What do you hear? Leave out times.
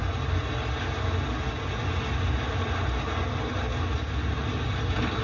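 Tornado-force wind striking the camera's microphone: a steady, train-like rush of noise with heavy low buffeting, from inside the passing tornado.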